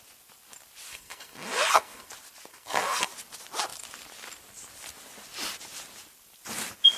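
Zipper on a fabric packing pouch being zipped shut, two long loud zips about one and two and a half seconds in, then shorter tugs with fabric rustling and a sharp click near the end.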